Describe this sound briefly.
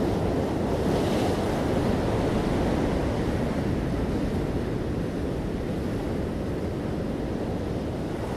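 Ocean surf breaking and washing up over a sandy beach among rocks.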